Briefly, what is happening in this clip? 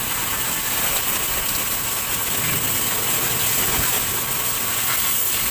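A steady hiss of water spraying from a hand-held spray gun on a hose, washing down a car's engine bay.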